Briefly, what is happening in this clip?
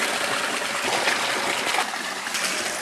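Water gushing and splashing in a stone water tank as a whole skinned goat carcass is dunked and washed in it. The sound shifts abruptly several times.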